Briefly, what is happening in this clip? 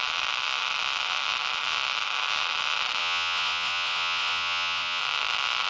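Neodymium magnet ball spinning in its dish on a pulse-motor coil, a steady whirring hiss as it coasts with the drive power switched off.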